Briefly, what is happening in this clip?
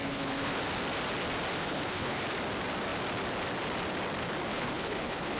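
Onboard audio from an RC T-28 Trojan model airplane in flight. Loud wind rush over the microphone alternates with the steady hum of the plane's motor.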